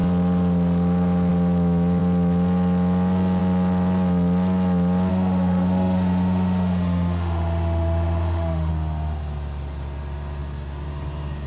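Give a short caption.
Vehicle engine working hard at steady high revs while driving over sand dunes.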